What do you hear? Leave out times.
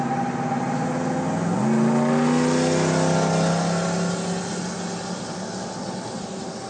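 Car engine under hard acceleration, heard from inside a car's cabin. Its pitch climbs slowly.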